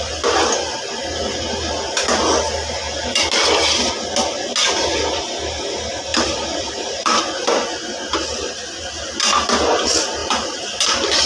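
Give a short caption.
A metal spoon clinking and scraping against a cooking pot in irregular knocks as water is added to a chickpea curry and stirred in. A low steady hum runs underneath.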